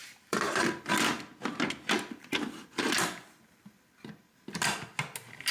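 Metal lid of a Philips Walita electric pressure cooker being set on the pot and turned to close it: a run of scrapes and knocks for about three seconds, then another short cluster near the end.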